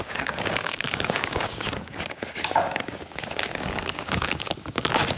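Plastic parts bag crinkling and rustling as it is torn open and handled by hand, a dense run of small crackles.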